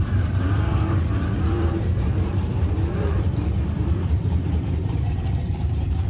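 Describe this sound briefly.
Off-road racing buggy engine revving hard under load as it climbs a rocky hill, with a loud, steady low drone.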